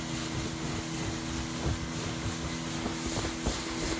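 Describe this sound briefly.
Speedboat engine running steadily at speed.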